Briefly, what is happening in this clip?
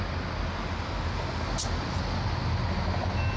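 Diesel-electric locomotives running as they move slowly through a rail yard.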